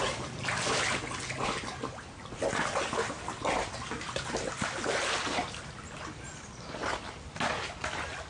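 Pool water splashing and sloshing as swimmers move through it, in irregular splashes, with a sharper splash about seven and a half seconds in.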